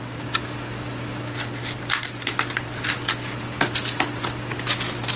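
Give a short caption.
Stiff clear plastic blister pack holding DDR3 memory modules being handled and opened: scattered clicks, taps and crackles of the plastic, some in quick clusters, over a steady low hum.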